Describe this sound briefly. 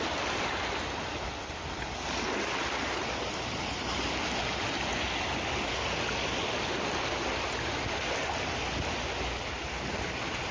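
Shallow surf washing in and out over a flat sandy beach, a continuous wash of small waves that swells and eases gently, with a low rumble of wind on the microphone.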